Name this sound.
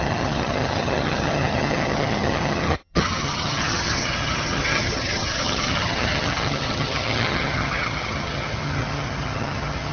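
generator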